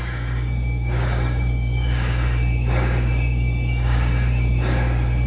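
A man breathing hard and rhythmically, about one breath a second, still winded from his workout, over a steady low hum.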